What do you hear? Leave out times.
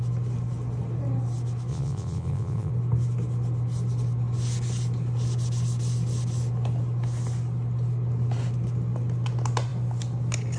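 Cloth rubbing over a hardwood floor, buffing touch-up cream into a small filled hole: soft scrubbing swishes and a few small ticks, over a steady low hum.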